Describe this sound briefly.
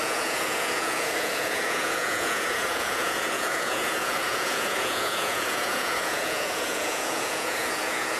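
Handheld hair dryer blowing steadily, drying a freshly applied coat of glue.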